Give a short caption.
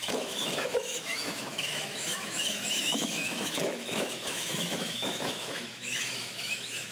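Electric R/C monster trucks racing on a concrete floor: their motors and gears whine, wavering in pitch with the throttle, over tyre noise and scattered knocks as they run over the ramps.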